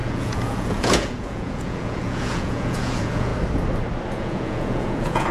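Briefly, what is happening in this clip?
Steady low hum of restaurant kitchen equipment.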